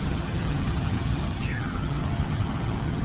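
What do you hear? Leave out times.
Mountain stream rushing over rocks and small cascades, a steady hiss of water with a heavy low rumble underneath.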